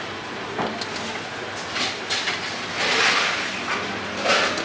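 Eggs being set by hand into plastic egg trays: light knocks and clatter of shell against plastic, now and then, over a steady background hiss.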